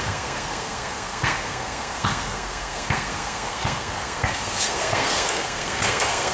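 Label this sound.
bottle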